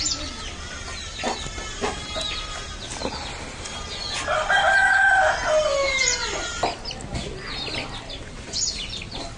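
A rooster crows once, about halfway through: a single long call that falls at its end. Chickens cluck and small birds chirp around it.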